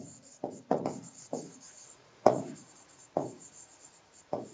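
Pen writing on an interactive touchscreen board: about eight short taps and strokes at uneven intervals, each starting sharply and fading quickly.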